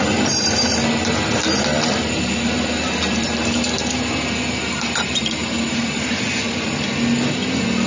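A few sharp metallic clicks and clinks as a cutting tool is set and clamped in a lathe's tool post, over a steady low hum.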